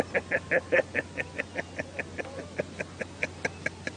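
A man laughing heartily: a long run of quick 'ha-ha' pulses, about five a second, loudest at the start and tapering off, with a breathy burst near the end.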